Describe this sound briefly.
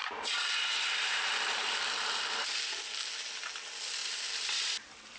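A kitchen knife knocking on a wooden cutting board, the cuts coming faster and faster.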